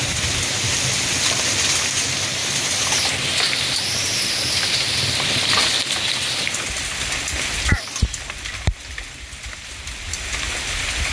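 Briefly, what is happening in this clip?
Heavy rain pouring down in a severe thunderstorm, with strong gusting straight-line winds.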